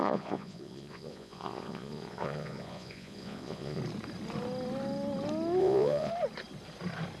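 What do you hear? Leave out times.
Lions at a carcass growling and snarling low over their food.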